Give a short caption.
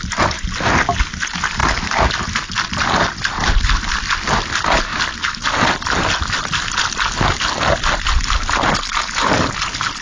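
Liquid sloshing and splashing in quick, irregular wet strokes.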